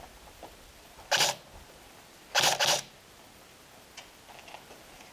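Airsoft gun firing three single shots: one sharp crack, then a quick pair about a quarter second apart a little over a second later.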